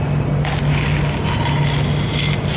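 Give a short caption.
Long knife drawn along a bluefin tuna's backbone and rib bones, with scattered metal clinks and clatter and a steady low hum behind.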